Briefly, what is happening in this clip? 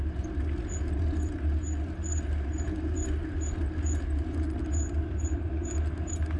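Steady low rumble of wind and road noise while riding a bicycle.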